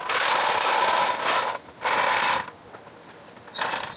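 Metal jacking gear being worked under a car: a long burst of metallic rattling and scraping, a shorter one, then a brief rattle near the end.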